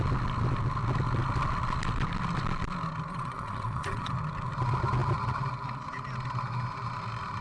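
Wind buffeting the microphone of a camera on a moving mountain bike: a loud, steady rumble with a couple of sharp clicks, which dies down steadily over the second half.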